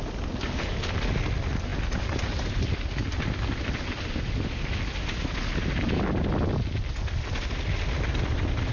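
Wind buffeting a camera microphone over the rumble and rattle of a mountain bike rolling over a dirt trail, with a brief louder swell of noise about two-thirds of the way through.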